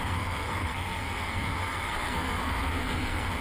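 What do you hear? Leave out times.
Wind buffeting the microphone over the steady wash of breaking surf in shallow water.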